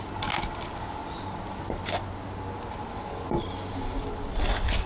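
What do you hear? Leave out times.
Wooden club striking the back of a froe to split a green plum log: a series of sharp knocks.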